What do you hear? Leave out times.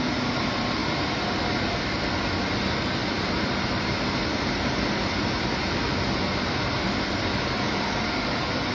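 Seydelmann K120 AC8 bowl cutter running empty, its bowl turning and knife shaft spinning: a steady mechanical whirr with a hum.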